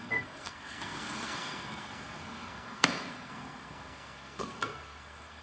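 A few sharp clicks over a steady hiss, the loudest about two and a half seconds in and two close together near the end, as charging starts on an electric car with the charging plug in its port. Some clicks carry a brief high tone.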